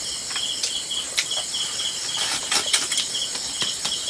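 Crickets chirping in short runs of rapid, even pulses, with a few faint clicks and taps scattered through.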